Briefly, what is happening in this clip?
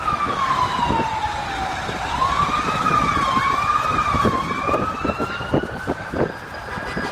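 Ambulance siren wailing and growing louder as it approaches.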